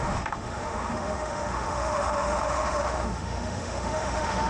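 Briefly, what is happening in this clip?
Boat engine and hydraulic crab-pot hauler running steadily as line is pulled in.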